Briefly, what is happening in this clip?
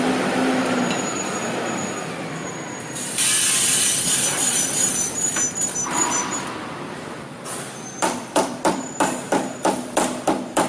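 Belt-driven steel shot life-test machine running.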